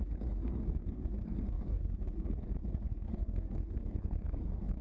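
Wind buffeting the microphone of a camera mounted on a mountain bike riding along a dirt track: a loud, steady low rumble mixed with tyre noise and small rattles from the bike.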